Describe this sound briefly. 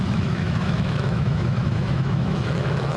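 F-15E Strike Eagle taking off in afterburner: a loud, steady jet roar from its twin afterburning turbofans as it runs down the runway and climbs away.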